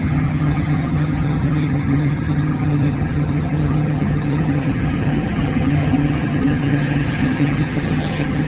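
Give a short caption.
Steady low engine hum with a few held tones, running evenly at idle.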